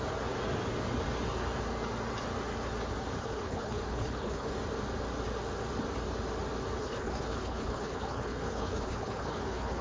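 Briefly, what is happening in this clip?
Steady car engine and road hum.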